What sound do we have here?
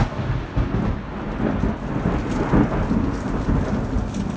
Soundscapes > Nature
Light rain with a loud thunderclap